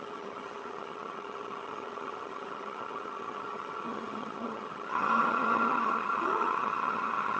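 A faint steady hum, then a louder steady motor whir, like an electric fan or other small appliance, that comes on suddenly about five seconds in and keeps running.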